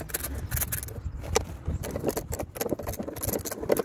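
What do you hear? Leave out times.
Socket wrench clicking and metal tools rattling as the 10 mm bolts holding the air breather cover on a CFMOTO ZForce 800 are undone, with scrapes of the plastic cover being worked loose. Irregular sharp clicks and knocks come over a low steady rumble.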